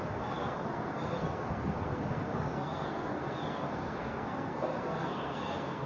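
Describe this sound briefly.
Outdoor background ambience.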